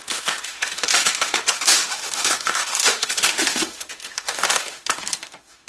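Crinkling and crackling of a clear plastic marker package as dual-tip watercolor markers are pulled out, with irregular clicks of the pens knocking together. A few last clicks come near the end as the markers are set down on a book.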